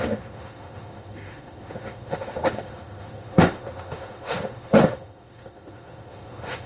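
Things being handled and set down by hand: light clicks and knocks, with two sharp knocks, the loudest, about a second and a half apart past the middle.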